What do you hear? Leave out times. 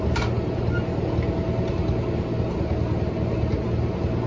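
Farmall tractor engines running at idle.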